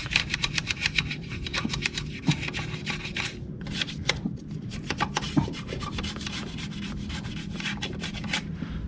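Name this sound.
scrub brush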